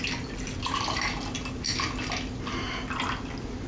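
Shaken cocktail being strained from a metal cocktail shaker into a glass: a faint trickle and dripping of liquid, with a sharp clink at the start and another just before two seconds in.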